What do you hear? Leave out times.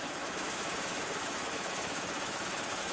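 HIGHTEX 7201 single-head, 12-needle embroidery machine stitching at speed, its needle bar and hoop drive making a fast, steady mechanical chatter.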